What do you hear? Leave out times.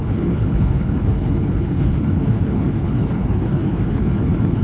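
Airliner cabin noise on final approach.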